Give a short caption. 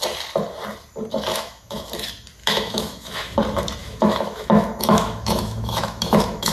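A plastic spoon stirring and scraping around a plastic bowl, a quick run of clicks and taps against the sides as glitter and foam beads are mixed into slime.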